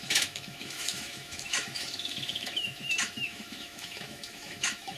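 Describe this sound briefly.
Several lions lapping water, heads down at the water's edge: a steady run of irregular wet clicks and splashes.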